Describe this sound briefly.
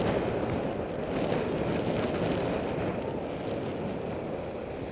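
Steady rush of wind on the microphone of a camera riding a bicycle, mixed with road traffic.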